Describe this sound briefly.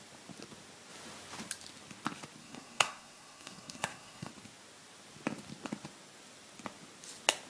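Dog gnawing a chew ball, irregular soft clicks and sharper snaps of teeth on it.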